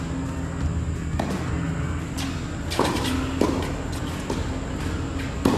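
Tennis ball struck by rackets during a doubles rally: a handful of sharp pops a second or so apart, the loudest near the end, over a steady low hum.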